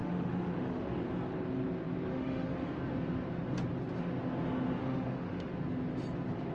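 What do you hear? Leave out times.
Seat Leon Cupra's turbocharged four-cylinder engine, heard from inside the cabin, accelerating hard through the gears. Its pitch climbs and drops suddenly at each upshift.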